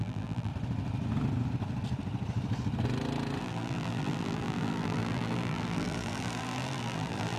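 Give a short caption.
ATV engines revving under load as the quads spin their wheels through deep mud and standing water.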